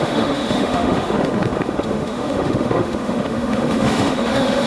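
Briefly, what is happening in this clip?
Steady rushing and rumbling of a bicycle ride picked up at the handlebars: tyre noise on pavement and wind on the microphone, with light scattered rattling.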